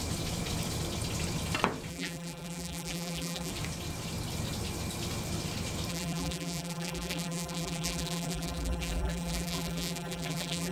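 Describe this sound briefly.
Water running steadily from a tap over a low steady hum.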